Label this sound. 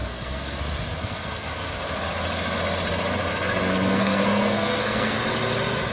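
car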